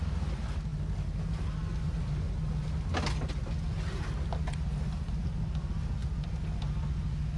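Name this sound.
UTV engine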